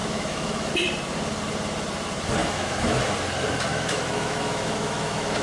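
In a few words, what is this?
scooter engine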